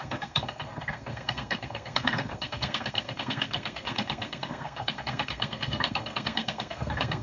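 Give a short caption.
Wooden treadle spinning wheel running steadily as yarn is plied.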